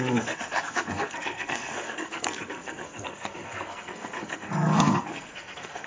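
Six-week-old puppies panting and snuffling close to the microphone as they play-wrestle, with a low growl at the start and a short one about four seconds in.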